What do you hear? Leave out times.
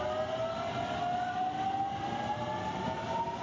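JR Kyushu 813 series electric train pulling away.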